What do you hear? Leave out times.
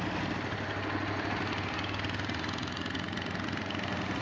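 Engines of a Max II six-wheel amphibious ATV and a four-wheel quad, driving off-road in a steady drone.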